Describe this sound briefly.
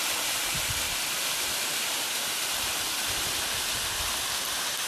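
Mountain stream rushing over rocks in a gorge, a steady hiss.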